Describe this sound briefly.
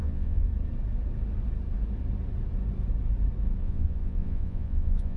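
Engine and road noise heard inside a small car's cabin as it drives along a straight road.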